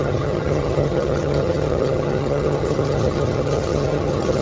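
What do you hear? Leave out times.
Dexter T900 commercial front-load washer running with its drum spinning: a steady low mechanical rumble.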